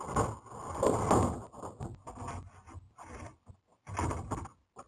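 Plastic wheeled trash and recycling bins being knocked, dragged and rattled by a bear rummaging in them, heard through a security camera's microphone. The knocking and scraping comes in uneven clumps and cuts off suddenly at the end.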